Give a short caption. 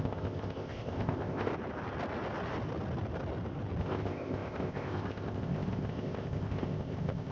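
Wind buffeting the microphone on a moving motorcycle.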